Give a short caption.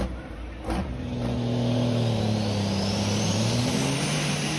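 Turbocharged diesel pulling-tractor engine running hard.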